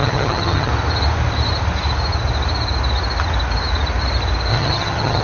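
Outdoor ambience: a steady low rumble with an insect chirping in a high, evenly repeating pulse.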